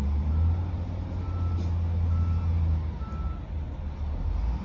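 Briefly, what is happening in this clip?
SDLG wheel loader's diesel engine running, rising and falling as it is revved while the machine manoeuvres.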